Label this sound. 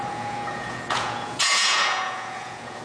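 breathing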